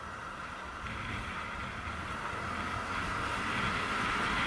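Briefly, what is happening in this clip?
Honda CRF250L's single-cylinder four-stroke engine running on the road, mixed with wind rush over the helmet-mounted camera.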